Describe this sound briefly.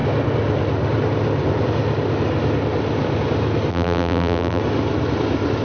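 Two GE C44-9W diesel locomotives hauling a double-stack container train, their engines running with a steady low drone as they draw closer and pass.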